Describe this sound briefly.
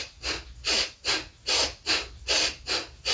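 Rapid, rhythmic forceful breathing through the nose in a Kundalini yoga breathwork exercise.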